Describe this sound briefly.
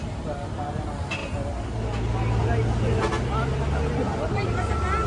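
Road traffic with people's voices around.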